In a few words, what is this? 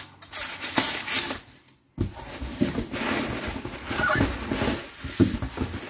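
packing peanuts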